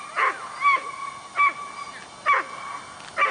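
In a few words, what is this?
dog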